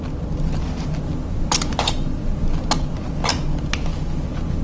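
A handful of light, sharp clicks and taps spread over a few seconds as a spoon and a cardboard box of cornstarch are handled over a stainless steel mixing bowl of ground pork.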